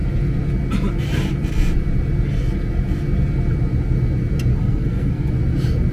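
Steady low rumble inside a jet airliner's cabin as it taxis before take-off, with a faint steady high engine whine. A few brief soft rustles about a second in.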